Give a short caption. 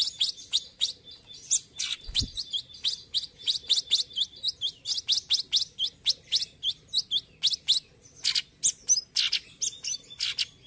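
Orange-bellied leafbird (cucak cungkok) singing a long string of short, sharp chirping notes, the "tembakan" (shot) phrases.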